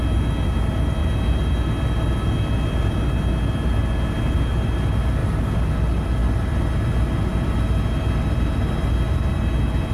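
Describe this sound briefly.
Helicopter engine and rotors heard from inside the cabin as it takes off and climbs.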